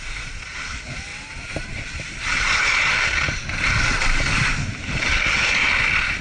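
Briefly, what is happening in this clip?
Skis scraping and carving through snow in a run of turns.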